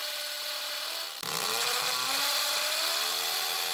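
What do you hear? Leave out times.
Bosch power drill boring into brick, its motor pitch rising and falling as the trigger is worked.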